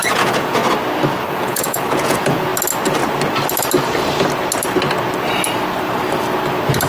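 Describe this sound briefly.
Hand ratchet clicking in short, irregular runs as bolts are tightened, with scattered sharp clinks of the tool against metal.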